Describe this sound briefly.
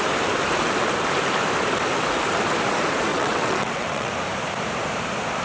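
Fast mountain river rushing over rocks and through rapids: a steady rush of water.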